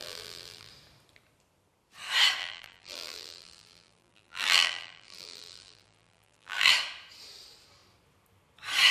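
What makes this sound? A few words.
breathing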